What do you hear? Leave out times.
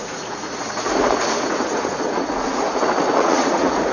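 Upright vacuum cleaner running with a steady high whine, pushed back and forth over a rug.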